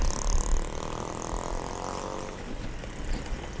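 Motorcycle engine running at low speed, with wind rumbling on the microphone. A humming engine note fades out a little under three seconds in.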